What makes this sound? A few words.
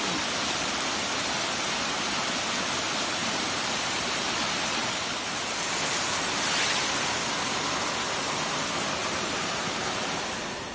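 waterfall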